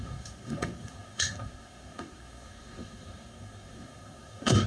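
Scattered light clicks and taps of metal engine parts and bolts being handled while fitting a starter gear and one-way bearing to an ATV flywheel, with one sharp clunk near the end.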